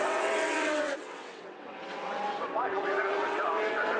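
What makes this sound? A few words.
race car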